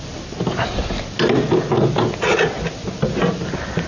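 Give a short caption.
Socket wrench clicking and clinking in short runs of sharp clicks as the new transmission's mounting bolts on a Samsung top-load washer are tightened in a cross pattern.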